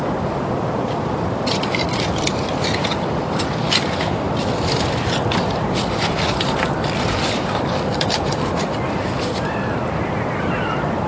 R. da Praia, Vila Nova de Gaia, Portugal - Apanha de bivalves na Foz do Douro
Apanha de bivalves na Foz do Douro Mapa Sonoro do Rio Douro Digging for bivalves in Douros estuary. Douro River Sound Map